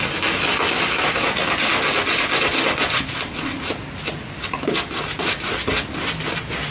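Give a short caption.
Shaving brush swirling lather on a face.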